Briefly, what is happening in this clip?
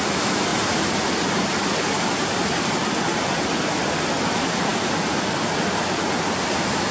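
The Sapta Koshi river in flood at danger level, its water rushing steadily past the barrage. The sound is a continuous, even rush of moving water with no let-up.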